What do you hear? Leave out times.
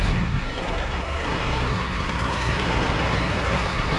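Tractor engine running and pulling on a chain hooked to a dozer blade, trying to jerk a seized blade mount loose.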